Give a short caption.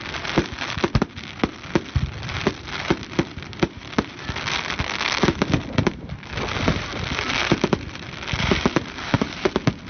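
Fireworks display.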